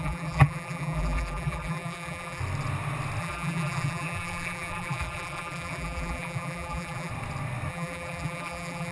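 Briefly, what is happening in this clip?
Engine of an open off-road vehicle running steadily under way.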